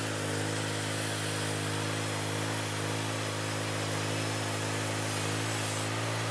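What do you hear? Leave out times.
Mister Sawmill Model 26 portable bandsaw mill, its gasoline engine running at a steady speed as the band blade saws through a hard, seasoned red oak log.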